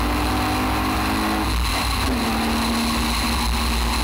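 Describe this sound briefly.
Aston Martin DBR1 tribute racing car's engine pulling hard on track, recorded from the open cockpit with wind rush on the microphone.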